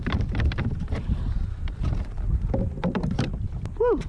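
Wind buffeting the microphone and water lapping against a plastic kayak's hull, with scattered clicks and knocks from gear and the freshly landed king mackerel being handled on the deck. A brief falling vocal sound comes near the end.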